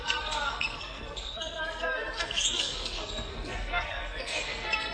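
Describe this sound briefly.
A basketball being dribbled on a hardwood court during play, amid players' and spectators' voices and calls in a large gym.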